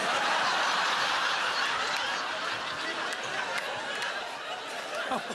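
Theatre audience laughing, breaking out all at once and slowly dying down.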